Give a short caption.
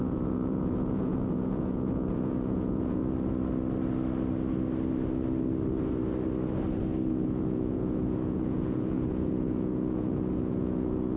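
Honda MetRuck scooter's small engine running at a steady cruising speed, holding one even pitch, with wind noise rushing over the helmet-mounted camera.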